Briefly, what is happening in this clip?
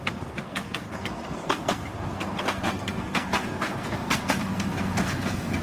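Miniature passenger train passing close by.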